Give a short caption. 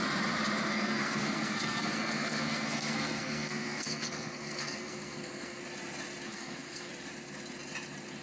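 Schiltrac 92F mountain transporter with a Lüönd Swissprofi loader wagon driving past.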